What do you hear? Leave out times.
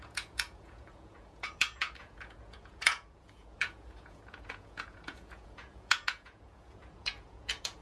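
Hand ratchet on a long socket extension clicking in short strokes, tightening the bolts of a BMW N47 diesel engine's oil sump. The clicks are sharp and irregular, mostly in quick runs of two to four.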